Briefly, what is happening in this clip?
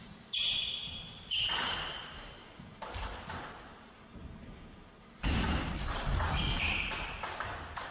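Table tennis ball bouncing and being struck.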